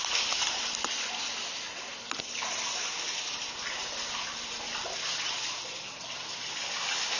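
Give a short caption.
Steady rush of running water in a crocodile's indoor pool.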